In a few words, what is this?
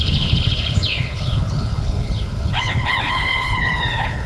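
rooster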